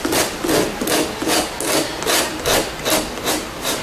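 Professional-grade nail file rasping back and forth over the thin sheet-metal edge of a wooden craft shape, in faint, even strokes about twice a second, smoothing the sharp metal edge down.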